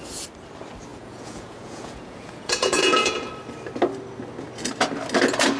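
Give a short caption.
Metal kitchenware and utensils being handled and set down.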